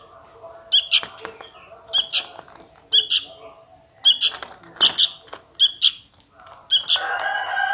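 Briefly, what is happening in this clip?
Fledgling sooty-headed bulbul giving its begging call to its parent: short, high calls repeated steadily over and over.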